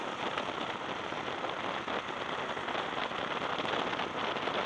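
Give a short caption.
Honda-powered go-kart engine running hard with wind rushing over the onboard microphone.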